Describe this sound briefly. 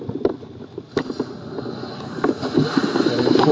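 Wind buffeting the microphone of a camera riding on a balloon-borne payload, with scattered light knocks and rattles from the payload frame as it swings.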